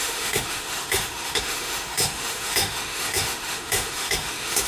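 Hand hammer striking a thin metal sheet on a small iron anvil block, steady sharp blows a little under two a second, as a sheet-metal panja is hammered into shape.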